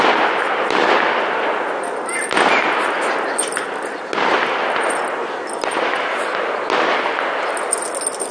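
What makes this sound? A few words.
fireworks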